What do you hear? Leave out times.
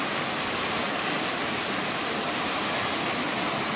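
Steady rushing of whitewater river rapids running over boulders.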